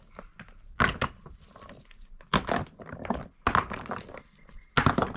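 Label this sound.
knocks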